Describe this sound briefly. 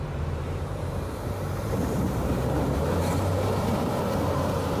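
Engines of a Ford F-150 pickup and the Jeep towing it running under load, with tires churning through snow as the stuck truck is pulled out on a tow strap.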